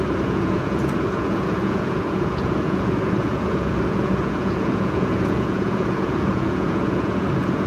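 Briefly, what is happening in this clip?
Steady, unchanging mechanical background noise, a constant whoosh like a running fan or air conditioner, with a few faint ticks.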